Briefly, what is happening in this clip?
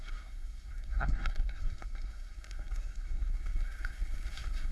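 Snowboard sliding and carving over soft piste snow: a steady scraping hiss under a low wind rumble on the camera, broken by scattered clicks and knocks.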